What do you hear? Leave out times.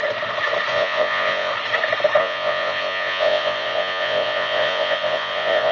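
DF64V 64 mm flat-burr coffee grinder running at 600 RPM through an 18 g single dose of beans: a steady motor hum with a continuous crackle of beans being crushed between the burrs.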